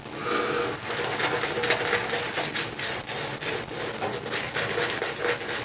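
Shaving brush working Proraso shaving-soap lather onto a stubbly cheek and jaw: a soft, quick wet scrubbing.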